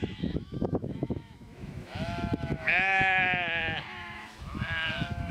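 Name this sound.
sheep, butter churn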